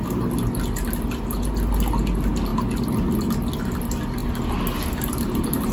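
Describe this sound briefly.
Water dripping and trickling steadily into a water-filled tub, with a faint steady hum underneath.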